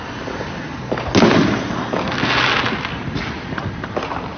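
A loud firework bang about one and a half seconds in that fades away over half a second, followed by a softer hiss and a few faint distant pops.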